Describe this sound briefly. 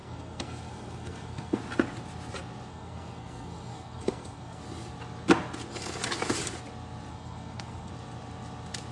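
Thin plastic bag crinkling and rustling as a clear plastic food tray is slid into it and handled, with a few sharp knocks of the tray against the countertop. A steady hum runs underneath.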